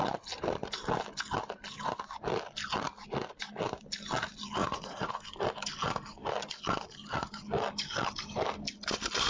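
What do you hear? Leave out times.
A person biting and chewing white crushed ice close to the microphone.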